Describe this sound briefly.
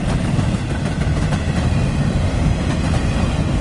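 CSX intermodal freight train's cars rolling past close by: a steady loud rumble with wheels clacking over the rail joints.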